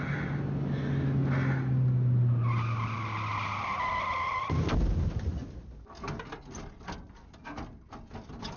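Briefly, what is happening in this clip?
A car engine running.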